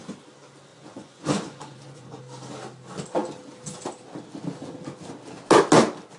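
Cardboard shipping box being handled and its top flaps worked open: scattered rustling and scraping of cardboard, a couple of soft knocks, then two loud sharp cardboard cracks in quick succession near the end.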